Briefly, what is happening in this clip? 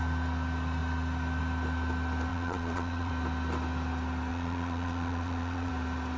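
Bee vacuum motor running steadily with a constant hum.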